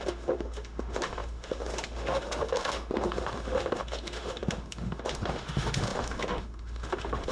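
Carrot slices and whole jalapeños tumbling from a woven bamboo basket into a stainless steel pot of pickling liquid: a run of irregular clicks and knocks as they drop in and knock against the pot and basket.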